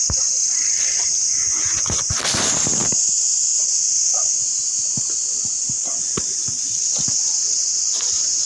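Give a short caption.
A steady high-pitched insect chorus over the whole stretch.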